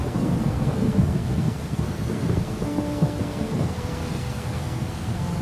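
Low rumble of thunder over steady rain, swelling just after the start and strongest in the first half.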